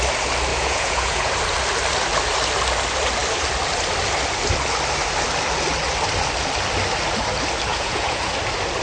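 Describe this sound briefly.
Shallow stream rushing and splashing over flat stones: a steady, even rush of water.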